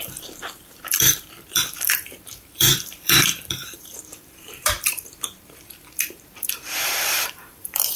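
Mouth sounds of someone chewing a mouthful of coconut rice with vegetables, broken by scattered sharp clicks. A short breathy hiss comes about six and a half seconds in.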